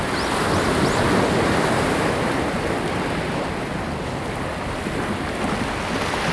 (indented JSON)
{
  "title": "Lanyu Township, Taitung County - In the dock",
  "date": "2014-10-29 15:46:00",
  "description": "In the dock, Waves and tides\nZoom H2n MS +XY",
  "latitude": "22.00",
  "longitude": "121.58",
  "altitude": "10",
  "timezone": "Asia/Taipei"
}